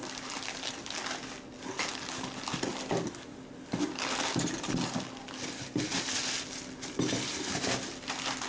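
Hands rummaging through a cardboard box of ceiling fan parts: cardboard, paper and plastic bags rustling, with scattered knocks and clicks as parts are lifted and shifted. A faint steady hum runs underneath.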